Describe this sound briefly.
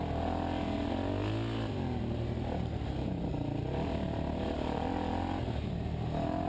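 Dirt bike engine heard from on board, revving up and down as the throttle is opened and closed along a trail, its pitch rising and falling over and over.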